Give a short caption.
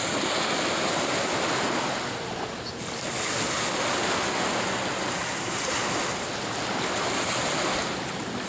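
Small Gulf of Mexico waves lapping and washing onto a shell-strewn beach.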